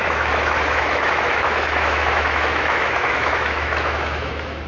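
Audience applauding, starting suddenly and tapering off near the end.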